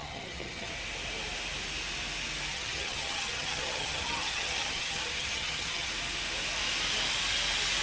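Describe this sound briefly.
Reading & Northern 425's steam-hauled passenger train rolling along, heard from the coach.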